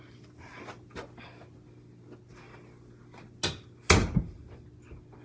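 A mini basketball striking an over-the-door hoop: two sharp knocks about half a second apart, the second louder and deeper, with faint taps before them.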